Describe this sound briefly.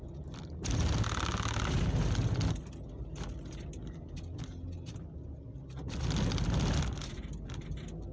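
Car heard from inside the cabin rolling slowly down a ferry's ridged steel vehicle ramp.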